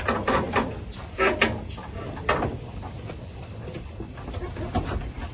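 Boer goat feeding from a metal trough: a run of short crunching, scraping noises from its muzzle in the feed during the first few seconds, then quieter.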